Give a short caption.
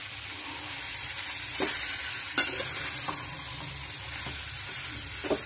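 Chicken pieces with onions, bell peppers and green chillies sizzling in a metal pan while being stirred, with frequent short clicks and scrapes of the spoon against the pan.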